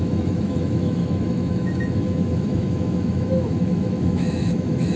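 Steady low rumble and hum inside a jet airliner's cabin as it taxis, with two short high beeps near the end.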